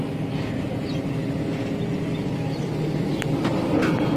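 A vehicle engine idling steadily, most likely the tow truck standing by, with a sharp click a little over three seconds in and another near the end. Birds chirp faintly.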